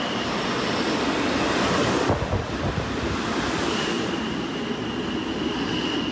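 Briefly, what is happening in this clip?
R160A subway train pulling into an underground station: a steady rumble of wheels on rail, with high squeals on and off.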